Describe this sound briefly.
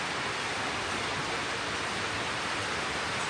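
A steady, even rushing noise with no pitch or rhythm, broken only by two faint ticks.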